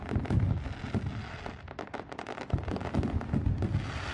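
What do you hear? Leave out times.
A barrage of aerial fireworks shells bursting, many sharp reports packed close together over deeper thuds, with no break.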